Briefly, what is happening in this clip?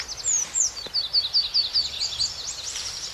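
Songbirds singing.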